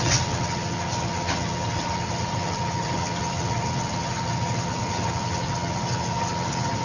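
A pot of lamb curry simmering on a gas burner: a steady hiss under a constant low hum.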